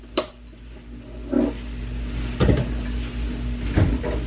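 Sliced bell peppers sizzling in a frying pan, with a few knocks and scrapes of a plastic turner against the pan as they are stirred.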